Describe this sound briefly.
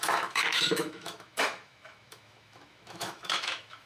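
Paintbrushes and small craft tools clattering and clicking as they are handled and set down on a tabletop.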